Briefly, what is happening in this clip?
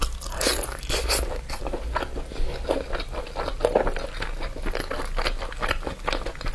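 Crunching bites and chewing of crispy sauce-coated fried chicken, a dense run of crisp crackles.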